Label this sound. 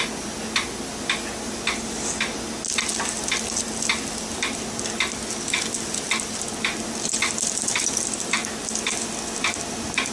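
clock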